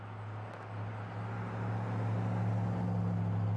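1967 Dodge Monaco 500 with its 383 cubic-inch V8 driving past. Its steady low engine and exhaust note grows louder as the car nears and is loudest about three seconds in, as it goes by.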